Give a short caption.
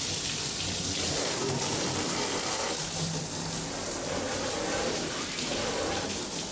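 Garden hose spraying water onto a car, the stream hissing and splashing over the body and windows.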